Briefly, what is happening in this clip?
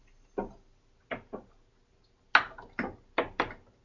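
Raindrops tapping on a glass sunroom roof and windows, heard from inside.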